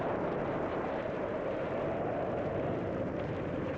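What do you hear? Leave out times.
Rough sea: waves breaking and surging, heard as a loud, steady rushing noise with no let-up.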